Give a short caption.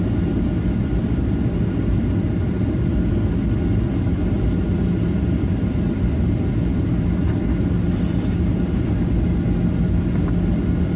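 Cabin noise of a Boeing 737-900ER taxiing on its CFM56-7B engines.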